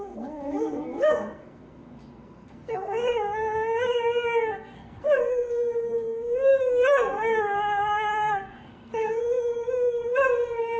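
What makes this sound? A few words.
dog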